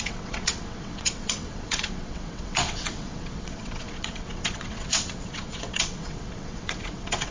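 Computer keyboard typing: scattered, irregular keystroke clicks, one noticeably louder about two and a half seconds in, over a steady low hum.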